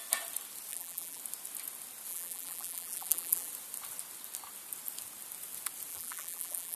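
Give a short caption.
Nodya log fire, two long logs laid lengthwise one on the other burning along their length, crackling with frequent sharp pops over a steady soft hiss.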